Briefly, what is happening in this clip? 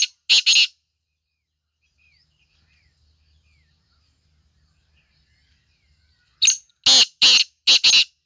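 Black francolin (kala teetar) calling.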